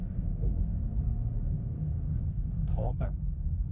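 Inside the cabin of a BMW X3 xDrive20d, its 2.0-litre four-cylinder diesel is pulling under acceleration, a steady low rumble mixed with tyre noise from the wet road.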